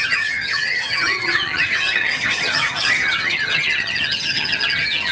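White-rumped shama (murai batu) singing a fast, varied string of whistles and chirps, with a long rapid trill from about two seconds in to about five.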